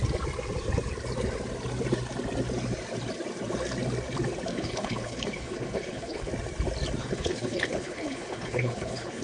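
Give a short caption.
Water running and trickling steadily.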